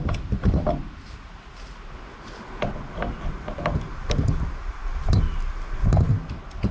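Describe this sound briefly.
Locking pliers clanking and scraping on a corroded battery cable terminal.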